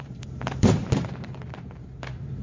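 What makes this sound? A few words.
fireworks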